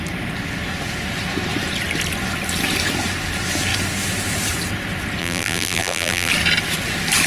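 A hooked pike splashing at the water's surface as it is drawn into a landing net, the splashing growing louder and strongest near the end as the fish thrashes in the net.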